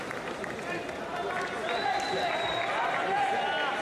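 Many people talking at once, indistinct crowd chatter in a large sports hall. A thin, high steady tone sounds for about a second near the middle.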